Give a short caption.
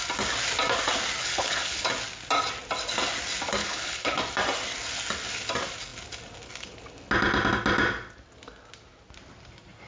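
A metal spoon stirs and scrapes basmati rice and rice noodles that are toasting in butter in a stainless steel pot. There is a sizzling hiss with frequent clinks of the spoon against the pot. This is the toasting stage before the rice is deglazed with broth.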